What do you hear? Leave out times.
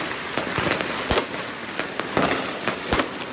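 Many fireworks going off at once: a continuous crackle with repeated sharp bangs of aerial shells bursting.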